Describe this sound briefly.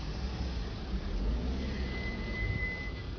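Steady outdoor traffic rumble with wind buffeting the microphone.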